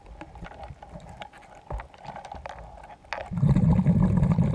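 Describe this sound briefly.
Scuba diver breathing through a regulator underwater.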